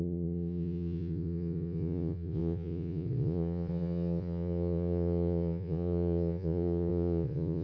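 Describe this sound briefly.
SSR 70 pit bike's small single-cylinder engine running at a steady, even speed while the bike is ridden over a rough dirt trail.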